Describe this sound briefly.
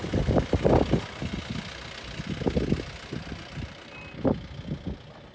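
Safari jeep engine running as the vehicle drives over a rough dirt track.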